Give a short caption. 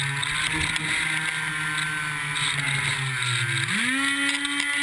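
Electric motor and propeller of a Firebird Stratos R/C plane, heard close up from a camera on the plane.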